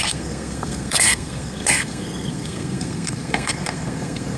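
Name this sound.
cutlery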